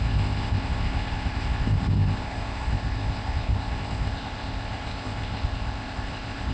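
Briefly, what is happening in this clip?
Gasoline engine of a Norwood HD38 portable bandsaw mill idling.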